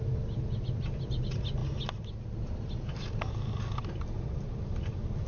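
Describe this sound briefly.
Birds chirping in short scattered calls over a low steady hum.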